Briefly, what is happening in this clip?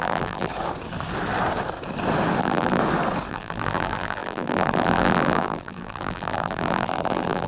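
Skis sliding and scraping on groomed snow during a downhill run, with wind rushing over the microphone.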